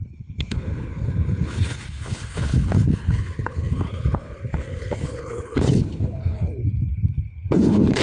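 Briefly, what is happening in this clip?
Komet "Thunder" firework tube going off: a loud hissing rush of sparks.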